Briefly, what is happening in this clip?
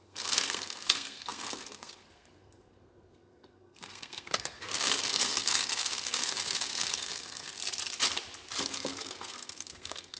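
Clear plastic packaging crinkling and rustling as toys are handled and unwrapped, in several loud bursts with quieter handling noises between.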